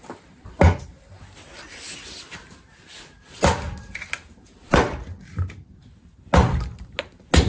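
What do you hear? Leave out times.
Firewood being split with a hatchet on a stone chopping block, with split pieces knocking as they are handled and set down: sharp wooden knocks, irregularly spaced.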